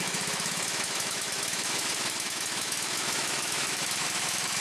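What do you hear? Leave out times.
Briggs & Stratton 11 hp single-cylinder flathead engine running steadily.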